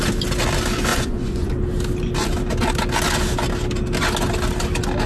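Rustling and scraping of takeout food containers and a plastic fork being handled, with small clicks, over a steady low hum inside the car.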